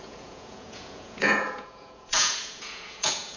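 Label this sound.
hand tools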